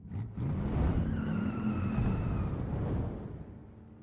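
A car engine revving up and down, with a high tyre squeal over the middle, the whole sound fading away near the end.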